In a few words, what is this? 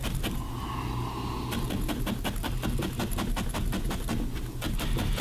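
felting needle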